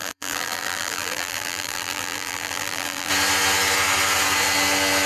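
Electric pressure washer running steadily with a fixed-pitch motor hum over the hiss of its water jet spraying the aircon coil. The sound cuts out for an instant about a third of a second in.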